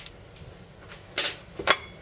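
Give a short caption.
Glass lid set onto a stainless steel pot.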